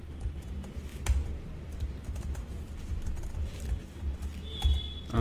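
Typing on a computer keyboard: scattered key clicks, a few at a time with short pauses, over a faint low hum.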